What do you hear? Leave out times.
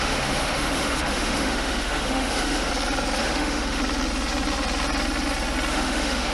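Police helicopter hovering overhead.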